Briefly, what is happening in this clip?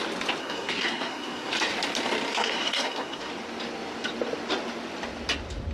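Moored motor boats and marina pontoons being crushed and shoved by a cargo ship's bow: a steady scraping hiss with many irregular sharp cracks and crunches of breaking hulls and fittings.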